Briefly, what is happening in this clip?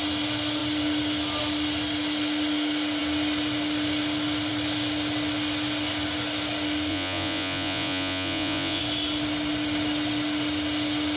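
CNC router spindle running steadily while its bit carves an ornamental relief into a wooden panel: a constant whining hum over the hiss of the bit cutting wood.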